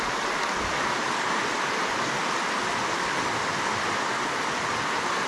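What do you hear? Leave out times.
Steady rushing water of a mountain trout stream.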